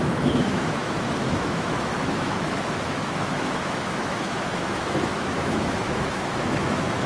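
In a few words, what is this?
thunderstorm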